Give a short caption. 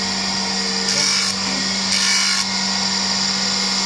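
Surface grinder running, its spindle motor and spinning grinding wheel giving a steady hum under a high whine.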